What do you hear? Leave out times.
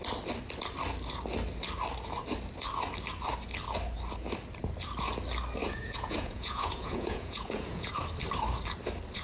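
Biting and chewing a chunk of frozen buckwheat ice: a steady run of crisp crunches, with a few much louder bites.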